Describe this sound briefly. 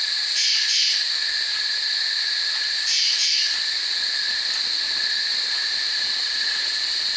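Night insect chorus: a steady, high-pitched shrill of crickets and katydids.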